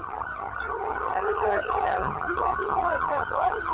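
Police car sirens in fast yelp mode, at least two overlapping, each a wail that rises and falls several times a second.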